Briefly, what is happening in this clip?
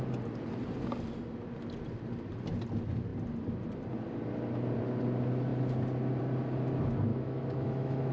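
Toyota car's engine and tyre noise heard from inside the cabin while driving.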